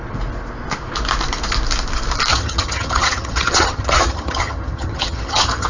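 Foil trading card pack wrapper crinkling and tearing as it is opened, with the cards rustling in the hands; a string of short crackles from about half a second in.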